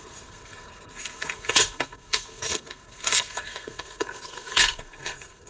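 Paper trimmer cutting a sheet of patterned card stock: a loud sharp click about two seconds in and another near the end, with quieter clicks and a short scraping rasp between them.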